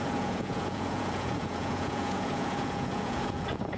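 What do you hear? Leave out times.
Heavy truck running at low speed as it maneuvers a container trailer.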